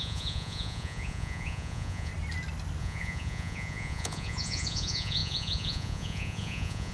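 Songbird singing outdoors: a fast trill of repeated high notes at the start and again a little past halfway, with short single chirps in between, over a steady low rumble.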